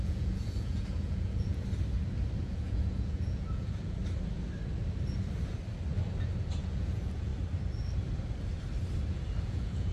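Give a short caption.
Freight cars of a manifest train rolling past: a steady, heavy rumble of wheels on rail.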